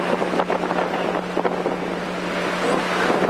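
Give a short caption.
Wind noise on a microphone over a steady low hum.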